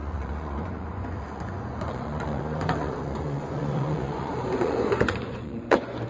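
Skateboard wheels rolling on concrete, a steady low rumble, then a few sharp clacks of the board against the concrete steps near the end, the loudest about a second before the end.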